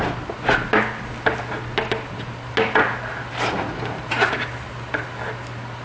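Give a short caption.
Knitting needles clicking against each other as stitches are worked.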